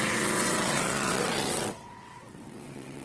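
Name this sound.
car engine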